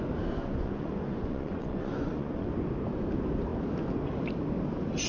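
Strong sea wind buffeting the microphone: a steady, dense low rumble. A short hiss cuts in near the end.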